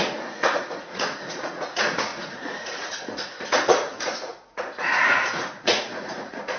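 Metal clicks, knocks and rattles from a camp cot's tubular frame as its end bar is worked by hand to stretch the canvas over it: an irregular run of sharp clatters.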